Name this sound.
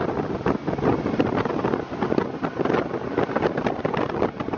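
outboard motor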